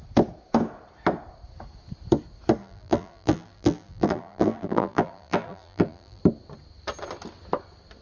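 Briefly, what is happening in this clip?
Hammer striking nails in wooden porch deck boards, driving and setting them all the way in.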